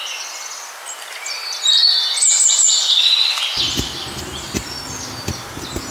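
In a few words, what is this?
bird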